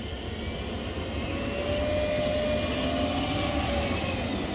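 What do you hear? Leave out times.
Chrysler Turbine Car's gas turbine running with a steady high whine.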